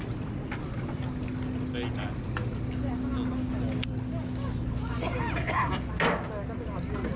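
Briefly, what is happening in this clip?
Steady low motor drone from a boat engine, with scattered light clicks and taps over it.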